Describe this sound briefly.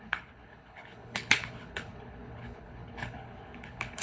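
Kitchen scissors snipping through the shell of a cooked Alaskan king crab leg.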